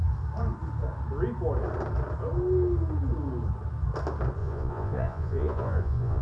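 Rod hockey table game in play: player rods rattling and the puck clicking against the rods and boards, with a few sharp clacks, the clearest about halfway through and near the end. A steady low hum runs underneath.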